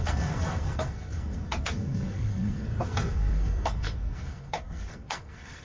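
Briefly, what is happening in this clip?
Hand work on a drywall cabinet: scattered sharp taps and clicks, with stretches of low rumble.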